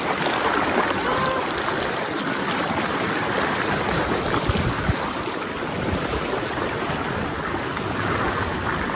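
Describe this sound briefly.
Steady, even rush of water from a forest waterfall and its stream.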